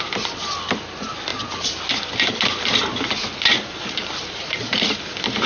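Irregular clicks and light clattering knocks over a faint steady hiss, from drain-clearing gear being worked. The sharpest knocks come about two and a half and nearly four seconds in.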